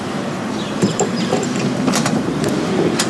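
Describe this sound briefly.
About seven light, irregular clicks and taps over a faint steady hiss.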